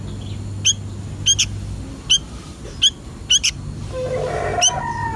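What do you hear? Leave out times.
A sooty-headed bulbul chick calling.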